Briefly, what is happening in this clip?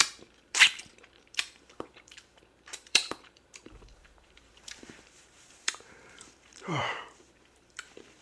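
Close-miked wet mouth sounds: sharp, irregular smacks and clicks of a man licking sticky ogbono soup off his fingers and chewing a small bite of oatmeal fufu.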